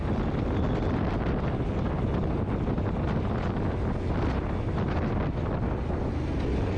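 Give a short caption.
Yamaha Ténéré 700's parallel-twin engine running steadily while riding, mixed with wind noise buffeting the microphone.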